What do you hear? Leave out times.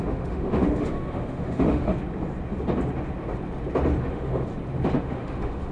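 Meitetsu 1000 series 'Panorama Super' limited-express train running, heard from on board: a steady rumble of wheels on rail with regular clatter over the rail joints.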